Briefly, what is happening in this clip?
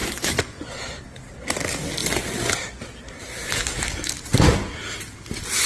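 A large cardboard shipping box being opened by hand.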